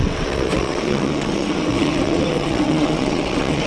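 Steady low rumble of wind on a handlebar-mounted action camera's microphone during a bicycle ride, with the drone of a truck engine running close alongside.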